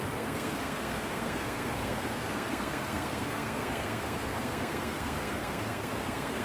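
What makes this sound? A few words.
rain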